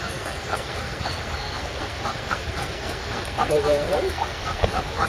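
A dog whining: a short, wavering whine about three seconds in, with faint short squeaks scattered through the rest.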